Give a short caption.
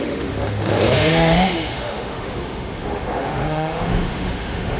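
Chainsaws revving in rising and falling bursts, cutting up wind-downed trees, heard from inside a moving car over steady road noise.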